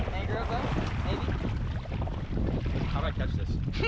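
Wind buffeting the microphone on an open boat at sea, a steady low rumble, with indistinct voices about half a second in.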